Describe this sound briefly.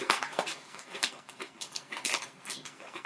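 Jigsaw puzzle pieces being handled and tried against each other: a run of irregular small clicks and taps.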